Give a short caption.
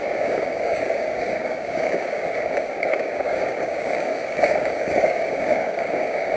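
Steady rushing wind noise over the microphone as the camera moves, with a few faint clicks.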